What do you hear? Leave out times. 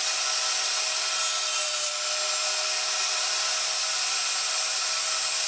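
Benchtop table saw running and ripping half-inch plywood, a steady motor-and-blade whine that dips slightly each time the blade takes the wood.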